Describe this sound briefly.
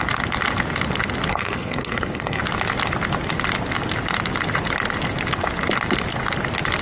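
Shallow-water underwater ambience: faint scattered clicks and ticks throughout.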